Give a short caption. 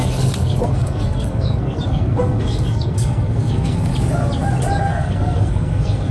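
Chickens clucking.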